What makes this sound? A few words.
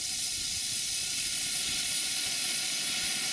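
steam locomotive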